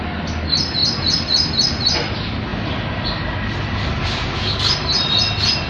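A small bird chirping in quick runs of short, high notes, one run about half a second in and another near the end, over a steady low background hum.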